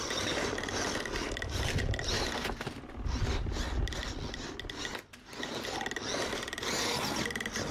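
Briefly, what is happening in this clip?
Beetleweight drum-spinner combat robot driving and running its weapon.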